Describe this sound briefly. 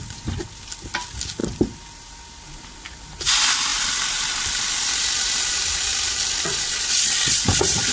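A spatula stirring sliced onions in a non-stick pot, with scattered scrapes and taps.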